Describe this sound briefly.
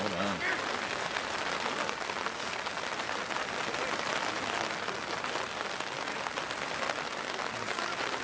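Steady hiss of background noise on the open pitch.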